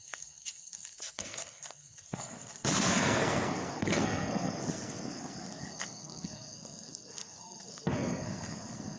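Consumer fireworks going off at ground level: a sudden loud burst of hissing and crackling about a third of the way in that fades over several seconds, with a sharp crack a second after it, then a second burst near the end.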